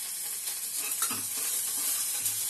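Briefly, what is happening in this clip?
Chopped onions sizzling in hot oil in a steel pot, a steady hiss, with a few light knocks of the stirring spoon against the pot.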